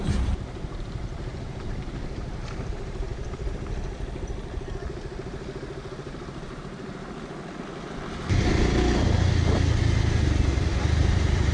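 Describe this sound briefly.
Motorcycle engine running at low road speed, with rushing noise over the microphone.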